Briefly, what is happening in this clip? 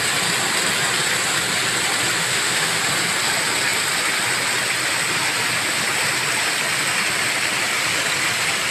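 Water pouring over the stepped concrete drops of a small dam.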